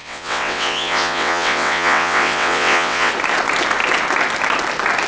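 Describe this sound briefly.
Audience applauding.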